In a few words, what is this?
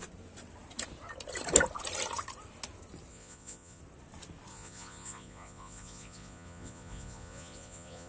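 water pour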